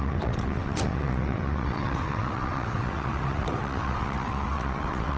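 Steady low rumble, with a sharp click about half a second in as the latch on the rooftop HVAC unit's electrical-section access door is turned and the door is swung open.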